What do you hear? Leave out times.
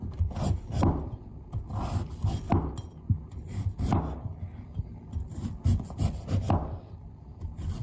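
Kitchen knife shaving the skin off a fresh ginger root on a wooden cutting board: scraping and rubbing strokes.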